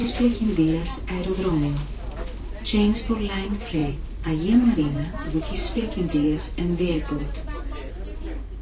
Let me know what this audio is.
A short ride in the Athens underground which took place on the 15th of July 2019.
People talking can be heard, the different announcements for each station, the door opening and closing etc.